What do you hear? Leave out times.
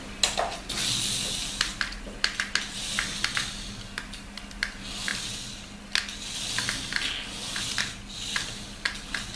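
Micro RC racing car's tiny electric drive motor and gears whirring in short bursts, swelling and dropping as it drives. Rapid sharp clicks run throughout.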